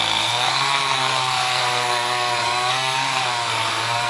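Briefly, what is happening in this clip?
Stihl MS211C two-stroke chainsaw running hard and cutting into a dead tree.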